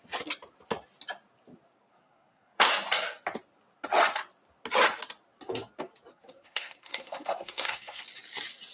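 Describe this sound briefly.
Shrink-wrapped cardboard trading-card boxes handled and set down on a wooden tabletop: a string of knocks and clacks with stretches of rustling wrap.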